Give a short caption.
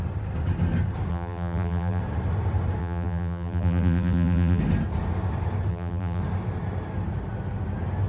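Heavy truck's diesel engine running steadily, heard from inside the cab, with road rumble as the truck drives down a dirt track.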